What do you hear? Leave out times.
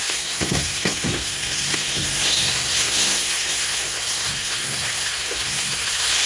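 Sliced onions, bell peppers and courgette sizzling in smoking-hot cooking oil in a frying pan, a steady hiss. A few light knocks are heard as the vegetables are pushed off a wooden board with a spatula.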